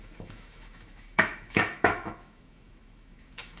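Oracle card decks being handled and set down on the table: three sharp knocks about a second and a half to two seconds in, and a fainter one near the end.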